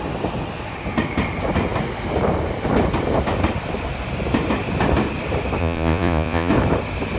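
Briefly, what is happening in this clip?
Tobu 30000 series electric train pulling away and gathering speed. Its motors whine and the whine rises in pitch.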